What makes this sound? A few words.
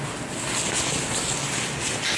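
knock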